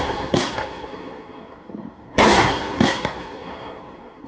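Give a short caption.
A 500-gram Fire Factory Atomic Willows 16-shot firework cake firing its willow shells at a steady pace.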